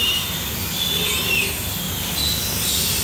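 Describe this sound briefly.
Piglets suckling a sow squeal and squeak in short, high, wavering calls.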